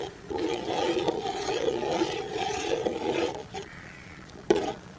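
Slotted metal spatula stirring rice through boiling spiced water in an aluminium pot, scraping and swishing for about three and a half seconds, then a single sharp knock near the end.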